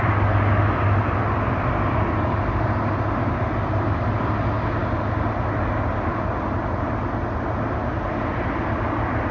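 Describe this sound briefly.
Azul ATR 72-600 turboprop with Pratt & Whitney PW127F engines landing and rolling out on the runway.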